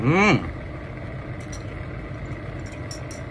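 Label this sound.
woman's voice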